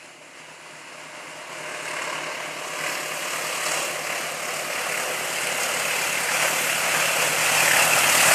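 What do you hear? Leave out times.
A passenger train hauled by a CC206 diesel-electric locomotive approaches.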